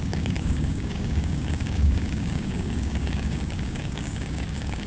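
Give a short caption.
Steady rain falling, an even hiss with scattered drop taps.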